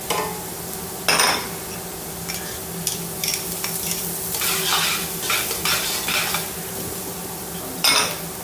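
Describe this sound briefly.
Shallots, garlic and chilli sizzling in hot olive oil in a frying pan on an induction cooktop, stirred with a utensil that clicks and scrapes against the pan.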